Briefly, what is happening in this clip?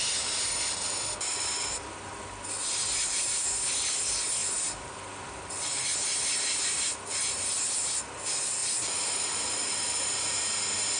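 Agate stone pressed by hand against the spinning wheel of an electric gem-grinding machine, a loud rasping grind over the steady hum and whine of the motor.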